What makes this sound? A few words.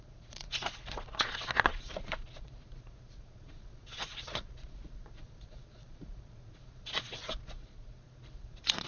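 book pages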